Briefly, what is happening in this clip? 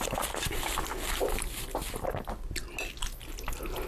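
Close-miked eating of spicy fire noodles.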